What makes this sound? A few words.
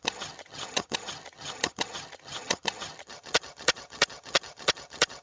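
music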